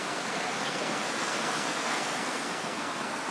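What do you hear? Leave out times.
Steady outdoor street noise.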